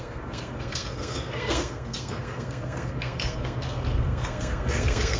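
Metal spoons and chopsticks clicking and scraping against bowls as two people eat, with a steady low hum underneath.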